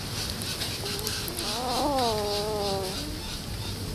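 Newborn puppy whining: one drawn-out cry, about a second and a half long, that rises, then falls and holds before trailing off, about midway through.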